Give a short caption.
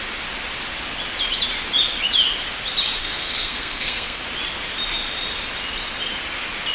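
Many small birds chirping and twittering in a busy, continuous chorus of short high calls.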